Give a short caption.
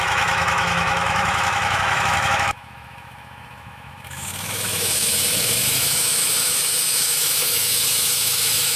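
Wood-Mizer LT35 portable band sawmill running: a steady engine hum under a loud hiss from the band blade.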